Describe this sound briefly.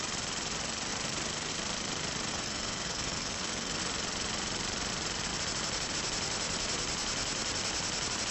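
Loud steady hiss of compressed air escaping through a large leak in an electro-pneumatic (EPAR) airsoft gearbox conversion, over the rapid, even chatter of its timer-driven solenoid valve cycling shop air into the gearbox.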